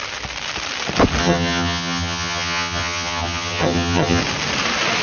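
Fireworks display: four sharp bangs in two quick pairs, about a second in and again about three and a half seconds in, over a steady hiss.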